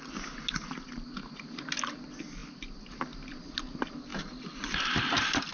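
A person chewing a mouthful of batter-fried carp close to the microphone, with scattered small clicks of the bite.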